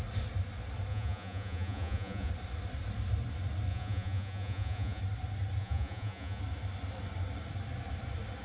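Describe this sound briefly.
Tram running along its line: a steady low rumble of wheels on rails, with a few brief clicks along the way.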